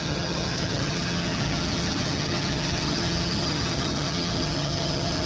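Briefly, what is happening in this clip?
The supercharged straight-six engine of a 1938 Graham Sharknose running under way, heard from inside the cabin.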